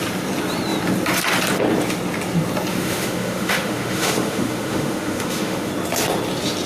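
Scattered knocks and scuffles of kittens playing on cardboard scratchers and a tile floor. The loudest is a sharp knock about one and a half seconds in, with another cluster near the end.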